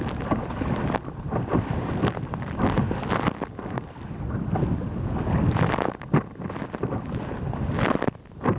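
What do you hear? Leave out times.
Waves slapping and splashing against the hull of a sit-on-top fishing kayak in rough, wind-driven chop, with wind buffeting the microphone. Many sharp splashes and spray hits over a steady rush of water and wind.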